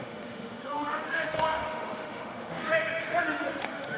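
Voices calling out across a gym, with a couple of sharp knocks, one about one and a half seconds in and one near the end.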